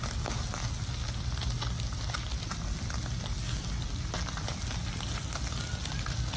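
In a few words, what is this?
wood fire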